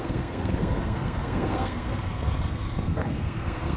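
Wind buffeting the microphone of a camera on a moving motorcycle, a steady low rumble with the motorcycle's running and tyre noise mixed in.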